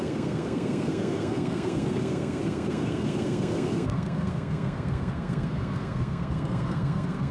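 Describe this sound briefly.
Steady road noise of a car driving at freeway speed, heard from inside the car: a continuous low rumble of tyres and engine.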